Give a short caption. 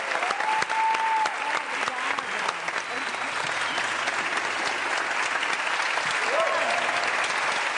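Studio audience applauding steadily.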